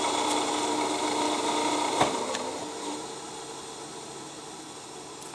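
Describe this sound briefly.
American Rotary single-phase-to-three-phase rotary phase converter running with a steady hum.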